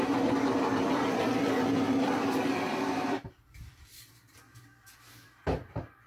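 Handheld gas torch flame running with a steady rushing hiss and low hum, cut off sharply about three seconds in. Two light knocks follow a little before the end.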